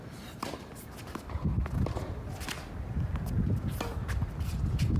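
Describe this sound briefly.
Tennis balls struck by rackets and bouncing on a hard court during rallies: sharp pops at irregular intervals, some louder than others.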